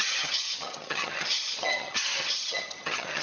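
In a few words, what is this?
stationary engine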